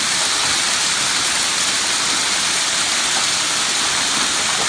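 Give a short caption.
Small waterfall splashing steadily onto rocks and a shallow pool: an even, unbroken hiss of falling water.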